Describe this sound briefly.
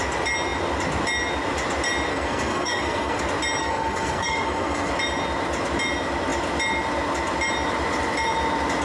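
BNSF freight train's GE diesel locomotives passing close by.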